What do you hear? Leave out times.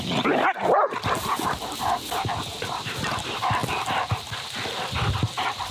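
Dogs barking repeatedly in play, a German Shepherd and a black dog chasing and jostling each other, with short calls that rise and fall in pitch.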